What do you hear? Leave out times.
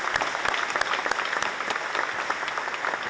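Audience applauding loudly, with individual hand claps standing out close by.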